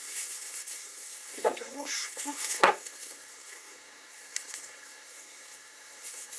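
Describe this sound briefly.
Rustling and crackling of herbs and a thin plastic herb container being handled while fresh basil is packed into a glass jar, with many small clicks.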